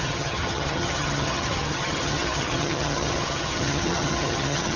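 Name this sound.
motorcycle engine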